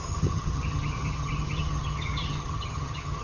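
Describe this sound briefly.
Cicada chorus: a steady, high constant drone of many cicadas calling at once.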